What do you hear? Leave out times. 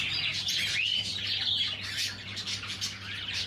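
A group of budgerigars chattering noisily: a dense, continuous stream of short warbling chirps.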